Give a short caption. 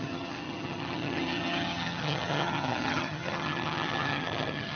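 TGB 550 LT quad bike's single-cylinder four-stroke engine running hard through snow, the revs rising and falling as it is ridden.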